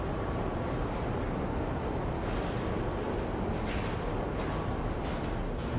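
Steady background room noise in a large hall, with a few faint rustles.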